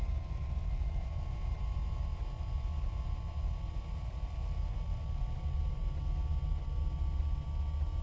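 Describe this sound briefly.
Dark horror ambience drone: a steady, deep rumble with faint, thin high tones held above it.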